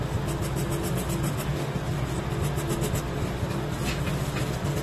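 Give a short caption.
Graphite pencil scratching on sketchbook paper in quick, repeated hatching strokes, with a low steady hum underneath.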